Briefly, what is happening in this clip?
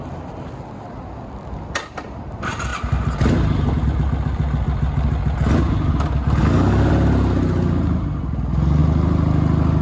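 Motorcycle engine heard from the rider's seat.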